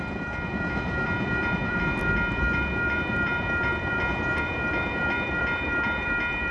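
Level crossing warning bell ringing rapidly and steadily, about three strokes a second, while the boom barriers lift after the train has cleared. Under it, the rumble of the train moving away along the track.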